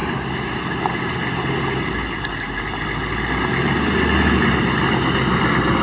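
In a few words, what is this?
bus engine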